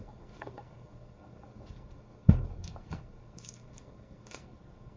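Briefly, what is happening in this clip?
Onion being peeled by hand: dry, papery skin crinkling and tearing as it comes away.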